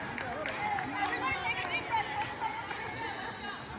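Several voices chattering and calling out across a large, echoing gymnasium, overlapping one another, with a few short knocks.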